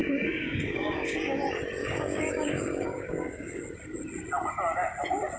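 Indistinct voices of people talking some distance away, over a steady low background noise.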